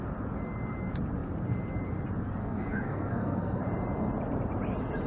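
Steady low outdoor background noise with a few faint, short bird chirps.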